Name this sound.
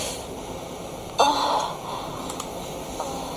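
keyboard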